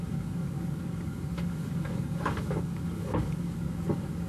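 Sounds of a person eating a piece of chocolate cake: a few short clicks and knocks, the loudest a little past three seconds in, over a steady low hum.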